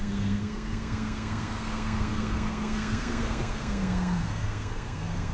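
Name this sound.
engine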